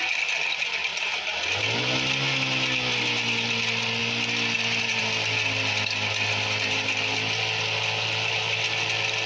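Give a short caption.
Honda GX35 35 cc four-stroke single-cylinder engine on a brush cutter, running with a rotary weeder attachment whose tines are churning loose soil.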